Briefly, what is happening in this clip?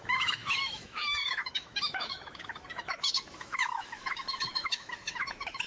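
Common moorhen calls: many short, sharp calls in quick succession.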